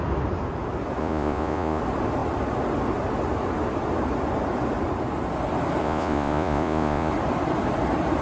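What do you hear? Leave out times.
Steady cabin noise inside a Boeing 777 airliner in flight: an even, deep rush of airflow and engine noise with no breaks. It gets slightly louder late on.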